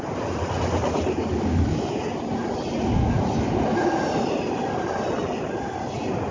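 CSX double-stack intermodal freight train's loaded well cars rolling past close by, a steady loud rumble and clatter of steel wheels on the rails.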